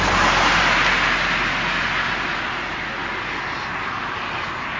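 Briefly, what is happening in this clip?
A car passing on the road.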